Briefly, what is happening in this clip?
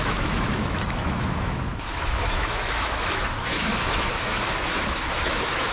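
Kayak being paddled briskly through flat canal water: the paddle blades dip and the hull pushes through with a steady splashing and trickling.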